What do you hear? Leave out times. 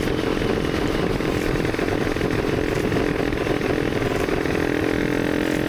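Bored-up Yamaha Vixion's single-cylinder four-stroke engine running under way, mostly at a steady pitch.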